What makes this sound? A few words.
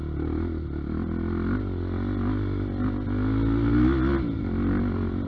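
motorcycle engine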